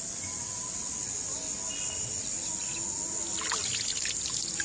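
Water trickling from cupped hands and splashing back into still pond water, a short run of small splashes and drips in the last second and a half, over a steady faint high hiss.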